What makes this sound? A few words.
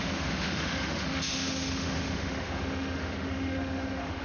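passenger train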